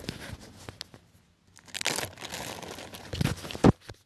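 Plastic bag crinkling as it is handled, with scattered knocks and rubs of hands against the camera, the loudest a sharp bump near the end.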